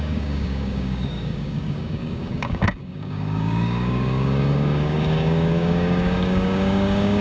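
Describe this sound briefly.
Yamaha MT-09's three-cylinder engine heard from the rider's seat, its pitch rising and falling again and again as it revs up and eases off on a downhill ride.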